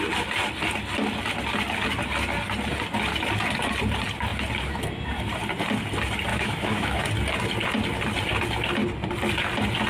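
Wire whisk beating thick gram-flour (besan) batter in a plastic bowl: a quick, uneven run of light taps and clicks from the wires striking the bowl, with one sharper knock about a second in. The batter is being beaten to whip air into it.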